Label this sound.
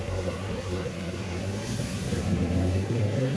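rumble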